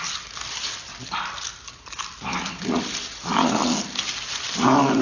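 Crunchy potato chips being bitten and chewed in big mouthfuls, with crackling crunches throughout. A man's wordless vocal noises come in over the chewing from about halfway through and are loudest near the end.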